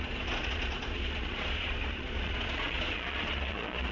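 Wrapping paper rustling and crinkling as presents are handled and unwrapped, with a few sharp clicks and knocks near the end, over a steady low hum.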